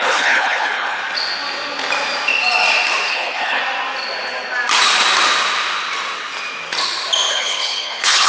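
Badminton rally on an indoor court: court shoes squeaking on the floor in many short high squeaks, and a few sharp racket hits on the shuttlecock, the loudest about halfway and near the end, with voices in the background.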